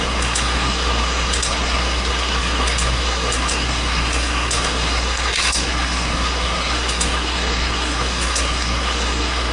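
Computer mouse clicking faintly every second or so, many clicks a quick double tick, with a louder quick run of clicks about halfway, over a faint steady electrical hum.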